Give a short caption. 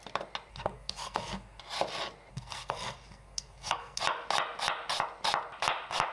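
A knife cuts red onions on a wooden board, first in a few uneven knocks.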